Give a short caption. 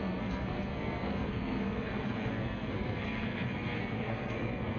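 Hurricane wind simulator booth running.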